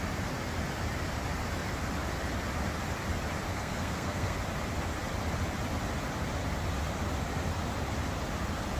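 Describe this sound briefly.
Langfossen waterfall in heavy flow: a dense, steady rush of falling water.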